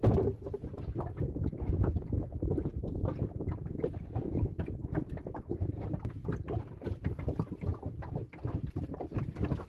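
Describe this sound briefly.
Wind buffeting the microphone in a small inflatable boat at sea, over irregular small knocks and handling noises.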